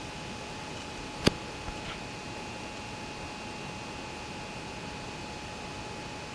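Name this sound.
room tone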